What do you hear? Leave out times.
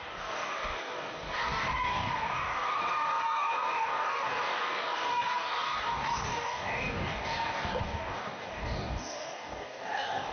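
A basketball bouncing on a hardwood gym floor in irregular deep thuds as players dribble up the court, with spectators' voices echoing in the gym.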